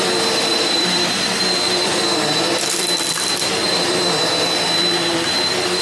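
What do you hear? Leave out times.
Eureka NEU180B Power Speed upright vacuum running steadily on carpet, its motor whine holding a high steady tone while the lower pitch wavers slightly as it is worked back and forth.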